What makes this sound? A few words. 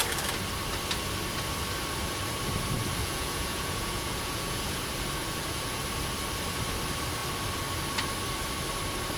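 background noise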